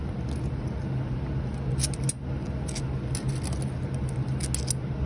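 Kennedy half-dollar coins clicking and clinking faintly as they are handled and turned between gloved fingers, in small clusters about one and a half seconds in and again a little later, over a steady low hum.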